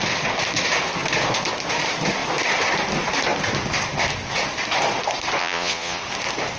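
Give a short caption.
Heavy rain with large hailstones falling: many hard hail impacts clattering irregularly over a steady hiss of rain.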